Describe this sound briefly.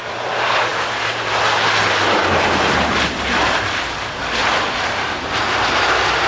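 De Havilland Canada Dash 8-400 turboprop rolling out just after touchdown.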